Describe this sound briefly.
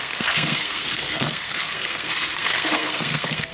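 Curry sauce sizzling and crackling in a frying pan on a camping gas stove as it is stirred with a spoon.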